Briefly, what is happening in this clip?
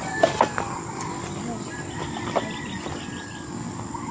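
A rooster crowing.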